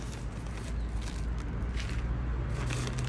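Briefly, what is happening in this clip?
Plastic sacks of manure and potting mix rustling and crinkling as soil is tipped and scooped into a plastic bucket.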